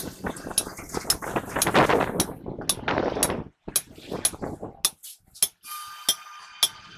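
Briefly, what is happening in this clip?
Hammer blows on a steel drift punch set against the bearing race inside a truck wheel hub.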